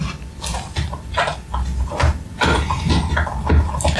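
A handful of faint, irregularly spaced clicks and taps: fingers handling the metal memory cover inside the empty battery bay of a white polycarbonate MacBook.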